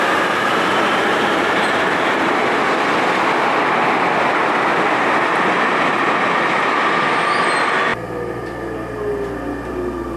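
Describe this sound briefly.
Panama Metro train running: a loud, steady rush of wheel and motor noise with high whining tones gliding up and down.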